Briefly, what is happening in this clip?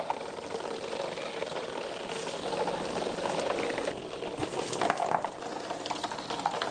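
Several small battery-powered robotic bug toys buzzing and rattling steadily as they skitter over the cardboard floor of a box, with frequent light ticks as they knock against its walls and each other.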